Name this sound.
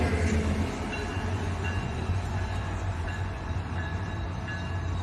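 train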